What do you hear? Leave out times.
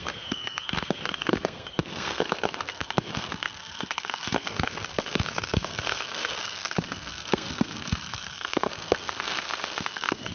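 Fireworks display: dense rapid crackling, pops and bangs from ground fountains and aerial shells bursting, going on without a break.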